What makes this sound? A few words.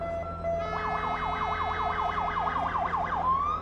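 siren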